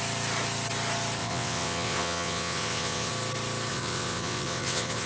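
Pressure washer running steadily, its high-pressure spray hissing against greasy Model T rear axle shafts and the pavement, with the machine's steady hum underneath.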